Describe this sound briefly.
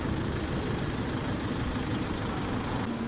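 City street traffic.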